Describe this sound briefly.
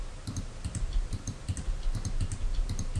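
Computer mouse clicks and keyboard key presses, scattered and irregular, with soft low knocks under them.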